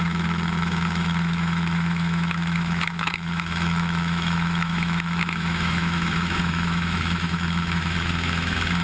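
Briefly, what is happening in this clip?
Cessna 150's four-cylinder Continental O-200 engine and propeller.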